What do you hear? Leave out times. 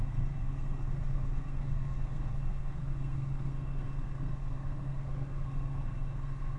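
Helicopter in flight heard from inside the cabin: a steady low drone of engine and rotor with a faint higher whine.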